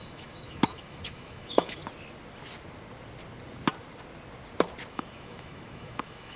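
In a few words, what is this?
tennis ball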